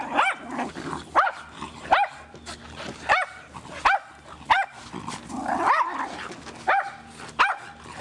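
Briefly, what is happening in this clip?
Dogs barking in quick runs of short, sharp barks during rough play.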